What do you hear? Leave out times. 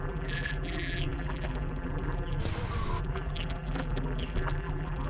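Garden ambience: small birds giving short, falling chirps over and over, with insects buzzing steadily and a low rumble underneath, broken by a few sharp clicks.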